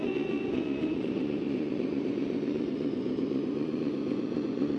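Simulated diesel truck engine from a model Scania's sound module, idling with a steady, fast-pulsing rumble. A short repeating beep sounds over it and stops about a second in.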